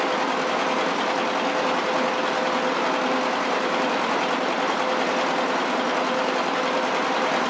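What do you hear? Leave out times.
Flatbed rice dryer's single-cylinder diesel engine running steadily, belt-driving the axial blower fan that pushes drying air through the grain bed: a loud, even machine drone with rushing air.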